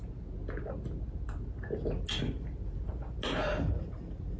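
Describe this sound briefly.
Soft mouth clicks and swallowing from sips of carbonated grapefruit soda, with a couple of sharper gulps.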